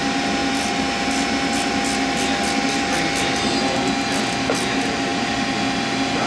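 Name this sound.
ratchet wrench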